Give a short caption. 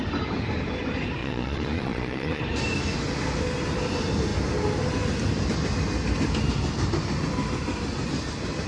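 Container cars of a long freight train rolling past at speed: a steady rumble and clatter of steel wheels over the rail joints.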